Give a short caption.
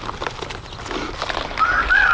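Rustling and soft crackling of wood-chip mulch and onion leaves as a large onion is pulled up by hand.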